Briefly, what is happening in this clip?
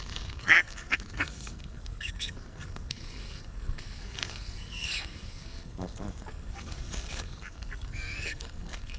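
Eurasian coots and mallards calling at close range.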